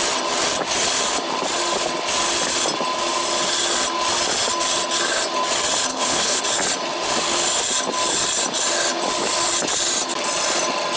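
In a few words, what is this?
wood lathe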